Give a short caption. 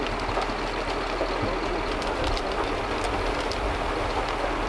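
Engine of a MOB-Flextrac tracked concrete-mixer carrier running steadily, in several takes spliced together.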